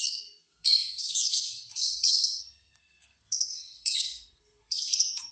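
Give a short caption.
Female lovebird calling.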